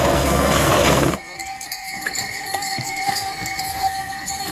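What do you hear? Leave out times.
Helicopter running close by, hovering low over a helipad.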